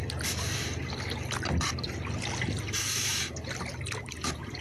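Kayak paddle strokes swishing and splashing in the water over a steady low rumble, with one sharp knock a little under two seconds in.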